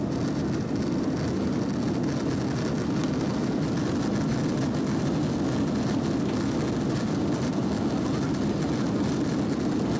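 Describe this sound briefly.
Airbus A330-300 heard from inside the passenger cabin on the takeoff roll.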